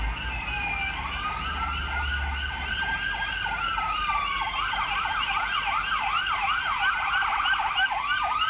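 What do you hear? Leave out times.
Emergency vehicle siren.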